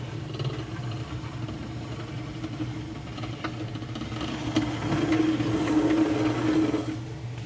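Hornby OO gauge Class K1 2-6-0 model steam locomotive running slowly along the track: a steady motor whir with light ticks from the wheels, growing louder about four and a half seconds in as the model passes close by. A single sharp click comes near the end.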